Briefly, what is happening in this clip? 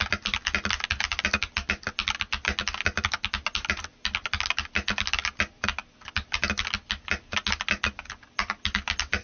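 Continuous fast typing on a stock Keydous NJ81 75% mechanical keyboard kit fitted with KTT Kang White linear switches and Cherry-profile keycaps: a dense, steady stream of keystroke clacks with only brief pauses.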